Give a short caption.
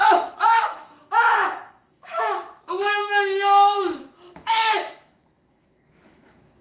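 A child's wordless cries: about six loud vocal outbursts.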